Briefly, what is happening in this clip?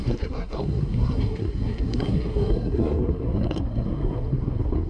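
Wind buffeting the camera microphone on a moving motor boat, over the steady hum of the boat's engine.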